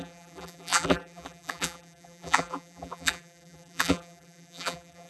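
Soft, smooth slime squeezed and pressed in the hands, giving a string of sharp, irregular clicks as trapped air pops out of it.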